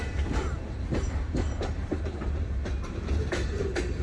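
Freight train rolling past close by: a steady low rumble with irregular sharp clacks from the wheels and cars.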